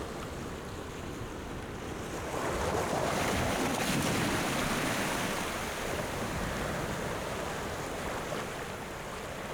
Soundscapes > Nature
AMBIANCE mer cailloux et petit bouillon - sea
Ambiance de la mer proche cailloux, gros plan, petits bouillons - shore, seaside, waves, ocean, stones field-recording, soundscape, couple ORTF
atlantic, coast, field-recording, ocean, proximity, sea, seaside, shore, soundscape, stones, water, waves